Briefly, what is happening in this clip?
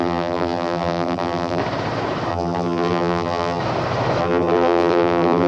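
North American SNJ-3 Texan's Pratt & Whitney R-1340 Wasp radial engine and propeller running at display power through aerobatics.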